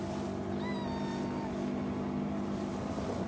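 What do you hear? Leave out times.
Outboard motor on a wooden open boat running at speed, a steady engine drone with water and spray rushing along the hull.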